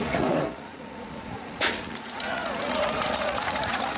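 Voices of people gathered outdoors, with a single sharp knock about two seconds in.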